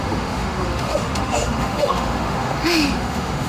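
Steady low rumble and hiss of a running vehicle, heard from inside the car's cabin.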